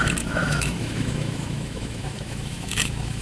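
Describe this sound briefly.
Herb stems being cut and handled, with a few small crisp snips and crunches, over a low steady background rumble.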